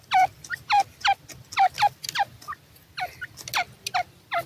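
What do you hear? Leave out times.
Grey francolin calling: short runs of quick, sharp notes.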